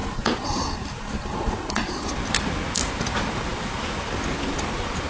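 Small steel watchmaker's tools clicking against a stainless-steel caseback and its tiny screws as the caseback screws are taken out with a screwdriver and tweezers. There are about four faint, sharp clicks, the loudest about two seconds in.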